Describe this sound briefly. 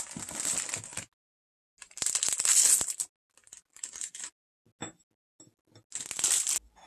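Foil-lined plastic cookie wrappers being torn open and crinkled by hand, in three bouts of tearing and rustling.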